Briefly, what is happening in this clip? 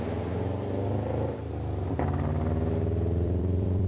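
2002 Subaru Forester's naturally aspirated flat-four, straight-piped through unequal-length headers with no muffler, accelerating hard past the camera.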